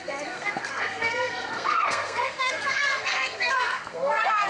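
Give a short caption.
Children chattering and calling out in high voices, several overlapping.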